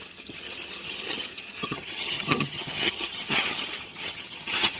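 Thin plastic bags crinkling and rustling irregularly as they are handled and pulled open over filled bags.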